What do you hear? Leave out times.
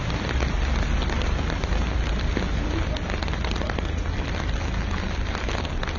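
Steady rain pelting on pavement, with a low rumble of distant traffic underneath that swells and fades.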